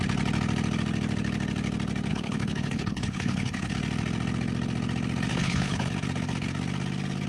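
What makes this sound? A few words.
truck engine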